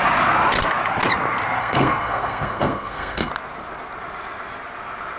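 About six sharp clicks and knocks from a motorhome's entry door latch and door as it is opened and gone through, the loudest about a second in. The outdoor wind and traffic hiss drops to a quiet hush about three and a half seconds in, once inside.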